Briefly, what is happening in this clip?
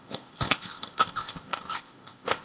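Crunchy biting and chewing of crispy flour-battered fried tempeh.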